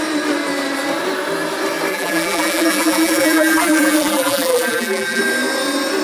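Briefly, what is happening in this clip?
Outlaw-class 7.5 cc radio-controlled racing boat engine running flat out with a steady high whine.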